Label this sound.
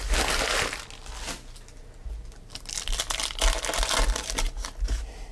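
foil wrapper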